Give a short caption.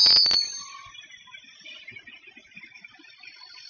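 A large circular saw blade on an aluminium profile machining centre cuts down through a hollow aluminium profile.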